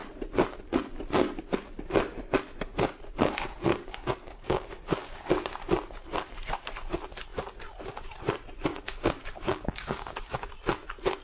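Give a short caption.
Chewing big mouthfuls of crushed ice.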